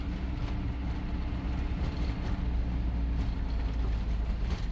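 Steady engine and road rumble of an off-road vehicle being driven on a dirt field road, heard from inside the vehicle.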